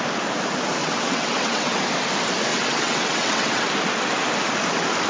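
A mountain stream rushing steadily over rocks, an even hiss of water without a break.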